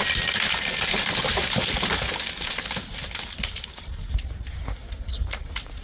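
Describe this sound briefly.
Pickaxe and shovel breaking up and clearing a packed-earth roof, with dirt and clods pouring down into the room below.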